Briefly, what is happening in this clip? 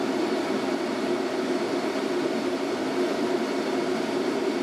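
Steady hum of a Centram low-floor tram's onboard equipment while the tram stands still, an even machine drone with a few fixed tones that does not change.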